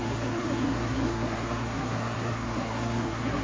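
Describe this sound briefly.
MTR East Rail Line electric multiple unit standing at the platform, its air-conditioning and auxiliary equipment giving a steady hum with a low and a higher tone held under a constant rush.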